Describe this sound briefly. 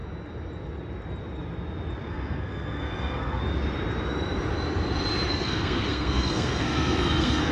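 Jet airliners on landing approach.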